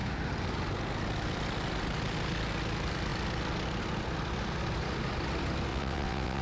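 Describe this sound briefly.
Go-kart engines running at racing speed, heard from onboard with heavy wind rumble on the microphone, and faint engine pitches slowly rising and falling as the karts accelerate and lift through the corners.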